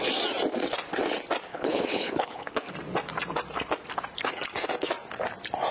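A person chewing and slurping noodles in spicy broth close to the microphone, with wet mouth clicks and smacks throughout. Near the end comes a longer slurp as a bundle of noodles is drawn into the mouth.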